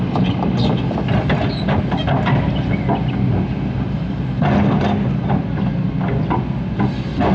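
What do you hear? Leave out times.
Kobelco SK200 hydraulic crawler excavator's diesel engine running steadily at work, with scattered sharp clanks and knocks from the machine as it moves debris.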